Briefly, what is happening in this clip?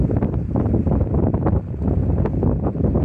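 Strong wind buffeting the microphone: a loud, continuous rumble with frequent crackles.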